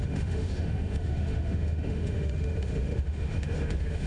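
Cabin noise of an Airbus A340-600 on its landing roll after touchdown, spoilers raised: a loud, steady low rumble of the aircraft rolling along the runway, heard from a seat over the wing.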